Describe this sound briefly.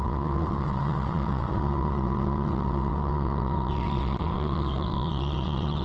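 Go-kart engine running hard at speed from the driver's seat, its note wavering up and down through the corners.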